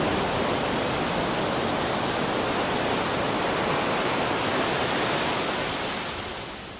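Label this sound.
sea waves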